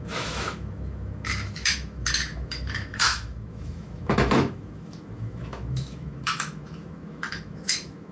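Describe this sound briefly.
YC Onion camera quick-release plates and clamps clicking and clacking as they are handled and snapped together: irregular sharp clicks and knocks.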